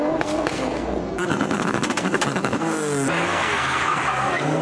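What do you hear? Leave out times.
A quick-cut montage of car engines and exhausts: revs rising and falling and cars accelerating and passing, joined by abrupt cuts.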